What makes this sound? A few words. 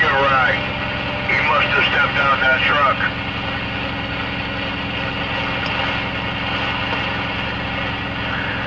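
CB radio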